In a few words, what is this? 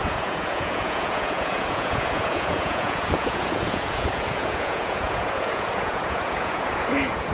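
waterfall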